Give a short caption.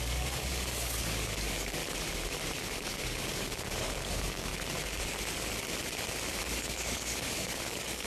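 Steady rain falling on a surface, a continuous hiss of many small drops with scattered louder drip ticks.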